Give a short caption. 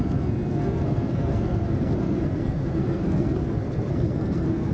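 Steady cabin noise of a Boeing 787-9 climbing out, heard from a window seat beside its Rolls-Royce Trent 1000 engine: a dense, even rumble of engine and airflow with a faint whine that drifts slowly in pitch.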